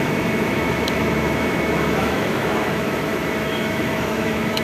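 CNC vertical lathe running: a steady mechanical whir with a faint high steady tone, and two light clicks, about half a second in and near the end.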